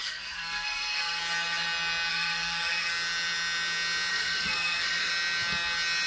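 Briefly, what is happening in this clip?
Handheld electric blower running, pushing wet acrylic paint outward across the disc.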